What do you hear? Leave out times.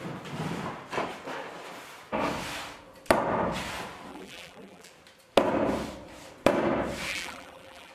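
Hammer tacker driving staples through tar paper into a board wall: about six sharp, irregularly spaced strikes, with the paper rustling between them.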